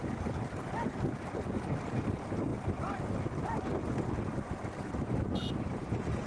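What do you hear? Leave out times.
Several motorcycle engines running together with people's voices calling out, and wind buffeting the microphone; a steady, dense din.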